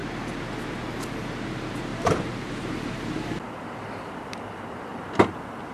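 The boot lid of a Mercedes-AMG E53 coupé shutting with a single thump about two seconds in. Later comes a faint tick and then a sharp single click as the boot lock releases from the key fob, over steady outdoor background noise.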